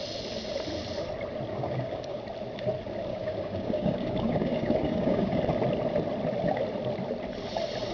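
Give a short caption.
Scuba diver's regulator breathing underwater: exhaled bubbles rumbling.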